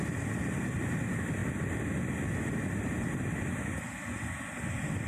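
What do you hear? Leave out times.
Car cabin noise while driving on a wet road: steady engine and tyre noise, heard from inside the car.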